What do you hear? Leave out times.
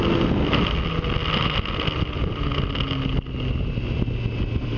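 Yamaha sportbike engine pulling hard.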